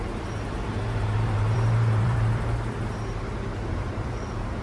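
A low engine-like hum that swells to its loudest about two seconds in and eases off again, as of a vehicle passing. A faint high pip repeats about every second and a half.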